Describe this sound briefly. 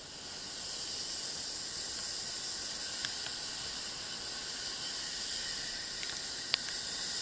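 Hiss of tyres running on rain-soaked asphalt, swelling and fading several times, with a few sharp clicks.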